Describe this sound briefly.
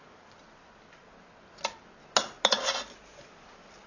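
Metal tongs clicking and clinking against a ceramic plate as air-fried chicken drumettes are set down on it.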